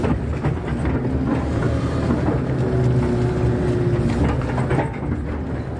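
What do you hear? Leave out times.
Kato crawler excavator's diesel engine running steadily under load, heard from inside the cab, as the boom and bucket work through mud. Short whining tones from the hydraulics come and go, with a few knocks.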